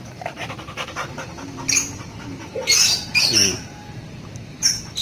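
Large brindle hunting dog, a dogo–pitbull cross, panting heavily, with loud, short breathy huffs several times in the second half.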